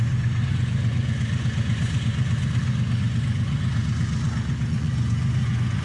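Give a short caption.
Freight train cars rolling slowly past as the train gets under way after a stop, a steady low rumble of wheels on rail.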